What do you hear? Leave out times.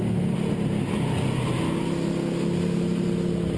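Super Street stock car's engine heard from inside the cockpit, running hard and loud.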